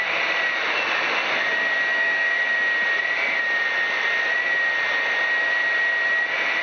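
Cabin noise of a Piper PA-12 Super Cruiser in flight: the piston engine and propeller running steadily together with airflow over the cabin, with a steady high whine running through it.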